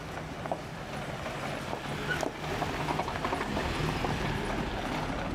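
UAZ off-road SUV driving slowly over a loose gravel track, its engine running under the crunch and crackle of tyres on stones, getting louder about one and a half seconds in as it draws near and passes.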